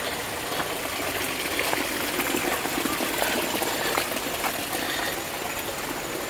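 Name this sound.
trickling water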